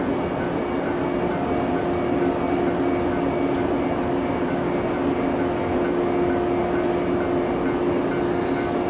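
Electric train standing idle, its onboard equipment humming steadily: a constant tone over an even rushing noise, with no change in pitch.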